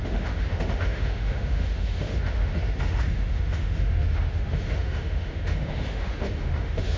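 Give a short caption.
Freight cars rolling past on the rails: a steady low rumble of steel wheels.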